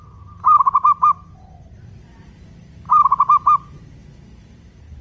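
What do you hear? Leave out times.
Zebra dove (local perkutut) cooing.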